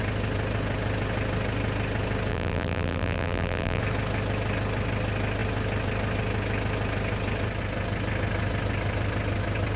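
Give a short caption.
An engine running steadily.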